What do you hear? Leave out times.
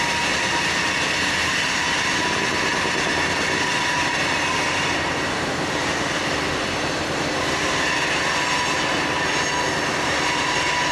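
Coal train's steel wheel flanges squealing against the rails.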